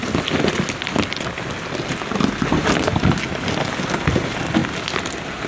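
Loose gravel and rocks crunching, with many irregular sharp clicks and cracks, from stones shifting and popping under a vehicle's tyres or feet on the scree.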